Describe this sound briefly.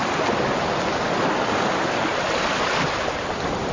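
Sea surf: waves breaking and washing up a beach.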